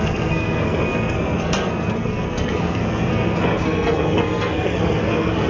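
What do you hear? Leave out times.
Albach Diamant 2000 self-propelled wood chipper running steadily under load while its crane feeds brushwood into it, with scattered sharp cracks now and then.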